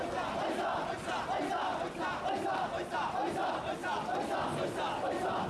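A large group of men shouting together in rhythm, the 'oissa' call of Hakata Gion Yamakasa bearers running a kakiyama float.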